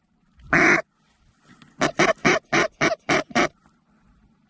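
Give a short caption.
Duck call blown in mallard hen quacks to bring birds in: two drawn-out quacks.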